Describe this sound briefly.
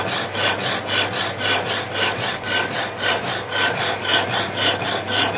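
Electric power hacksaw running, its blade sawing back and forth through a hardened steel bolt with an even rasping rhythm, stroke after stroke, over a low steady hum.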